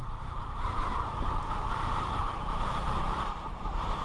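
Motorbike running steadily at riding speed on a rough gravel track, a constant low engine rumble with road and wind noise over it.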